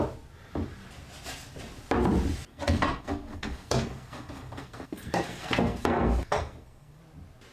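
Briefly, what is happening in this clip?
Irregular wooden knocks, clacks and scrapes as a heavy rough-sawn board and a steel combination square are handled and set against a plywood sled.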